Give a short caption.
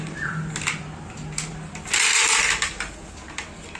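Plastic toy pieces clicking and rattling as a child handles a plastic shape-sorter toy.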